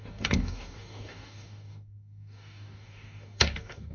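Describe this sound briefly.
A small hinged closet door being opened by hand.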